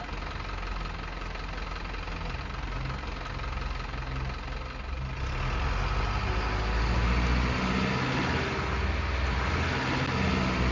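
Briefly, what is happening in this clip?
Simulated diesel truck engine sound of radio-controlled model dump trucks driving through mud.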